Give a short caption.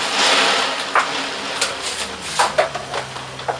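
Loud, dense rattling noise full of sharp clicks, which starts and cuts off abruptly.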